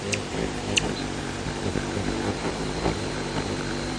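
Hummingbird wings humming as birds hover and dart around a feeder, the hum swelling and fading as they come and go. Two short, high chip notes come about half a second and a second in.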